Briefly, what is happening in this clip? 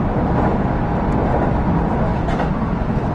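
Kintetsu 5200 series electric train running at speed, heard on board.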